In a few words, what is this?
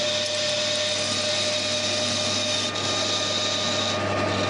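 metal lathe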